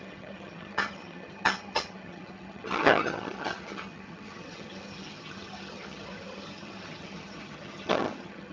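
Red-eared slider turtles scuffling in a plastic tub of water: sharp knocks of shell and claws against the plastic, three of them in quick succession, then a louder clattering burst with splashing about halfway through, and one more knock near the end.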